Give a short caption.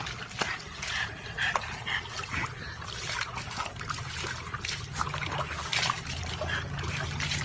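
Water splashing and sloshing in a plastic tub as a dog thrashes about in it, spilling water over the rim onto the ground.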